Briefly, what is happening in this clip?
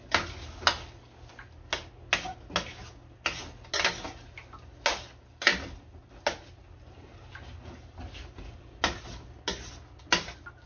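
A cooking spoon stirring sticky glutinous rice in a stainless steel pot, knocking and scraping against the pot's sides and bottom in repeated, irregular clinks.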